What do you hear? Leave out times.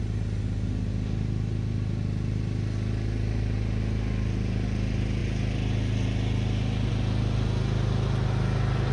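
John Deere riding lawn tractor's engine running at a steady speed while it tows a plug aerator across the lawn.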